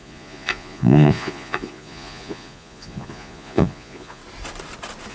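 A man eating a meal: a short hummed voice sound about half a second in, and sharp clicks of a metal fork or spoon against the frying pan, the loudest about three and a half seconds in, with faint small clicks between.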